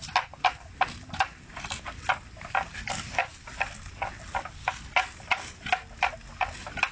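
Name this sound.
water buffalo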